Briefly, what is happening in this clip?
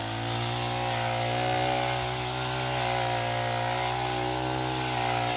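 Backpack four-stroke brush cutter running under load, its circular saw blade cutting through tall grass with crackling and swishing, the engine pitch wavering slightly with each swing.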